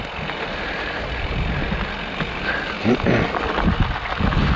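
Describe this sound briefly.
Mountain bike rolling over dirt and loose gravel.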